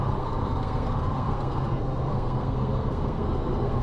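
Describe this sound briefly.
Ural logging truck's YaMZ-238 V8 diesel running steadily as the truck drives along.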